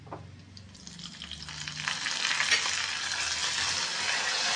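A ghee tempering of curry leaves, cashews, pepper and cumin sizzling and spluttering as something is added from a small bowl, most likely asafoetida. The crackling builds up from about a second in and grows steadily louder.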